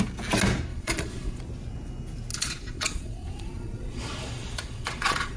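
Several sharp plastic clicks and knocks, spaced irregularly, from a boiler control board being unclipped from its mounting tabs and handled.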